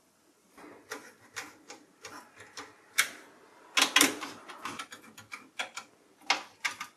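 Scattered light clicks and taps of metal and plastic as a CPU heatsink and fan is seated and fastened onto the motherboard inside an HP ProDesk 600 G1 small-form-factor case. The sharpest ticks come about two and a half and three and a half seconds in.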